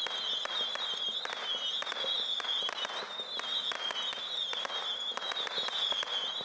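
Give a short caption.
Winda Star Spangled Saturn 440-shot saturn missile battery firing rapidly.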